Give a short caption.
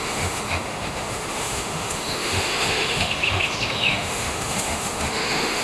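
Pit bull tugging and bouncing on a springpole, its hind paws scuffing and thumping on the dirt, with faint low thuds and scratchy ticks.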